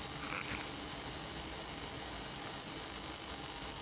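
Steady hiss from a loudspeaker fed by an audio amplifier and a PT2399 echo mixer board, picked up close to the speaker while the kit's microphone is still switched off. This is the idle noise that this kit is said to produce a lot of.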